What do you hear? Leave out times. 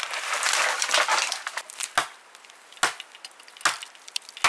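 Axe chopping into small birch trunks.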